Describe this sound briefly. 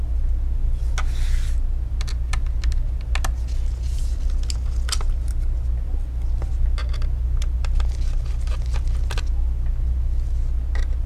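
Scattered small clicks, taps and brief scrapes of a Torx T5 precision screwdriver and tiny screws against a laptop's metal bottom cover as the screws are taken out, over a steady low hum.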